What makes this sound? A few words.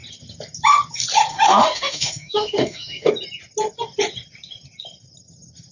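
dog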